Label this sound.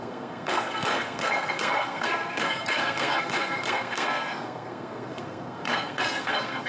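metal strikes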